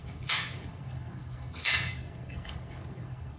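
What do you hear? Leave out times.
A small knife cutting and peeling a firm fruit, giving two sharp crisp snaps.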